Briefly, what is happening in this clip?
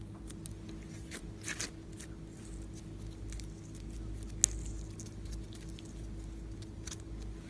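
Hands handling soft pink clay over a tray of slime.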